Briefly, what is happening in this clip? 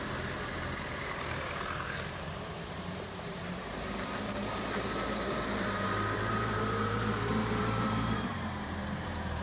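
Caterpillar TH460B telehandler's diesel engine running as the machine drives away over gravel, its pitch rising and falling with the throttle.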